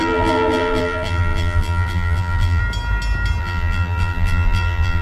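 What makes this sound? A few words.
train horn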